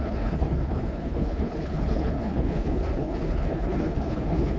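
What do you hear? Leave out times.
Nippori-Toneri Liner rubber-tyred guideway train under way, a steady rumble of tyres and running gear heard from inside the car, with faint wavering tones from the drive.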